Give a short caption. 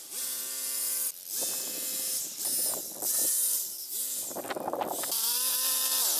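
Petrol hedge trimmer cutting a hedge, revved in repeated short bursts, its pitch falling off each time the throttle is released before it comes up again.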